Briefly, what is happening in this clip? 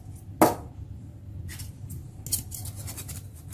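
Polystyrene foam cut-out being handled, its surface rubbing and scraping under the fingers.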